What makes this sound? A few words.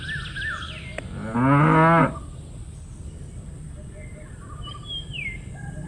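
cow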